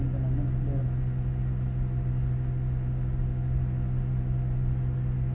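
Steady low hum with a stack of overtones, unchanging throughout; a faint trace of voice sits on it in the first second.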